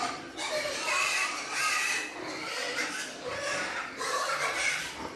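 Pigs grunting and calling over and over.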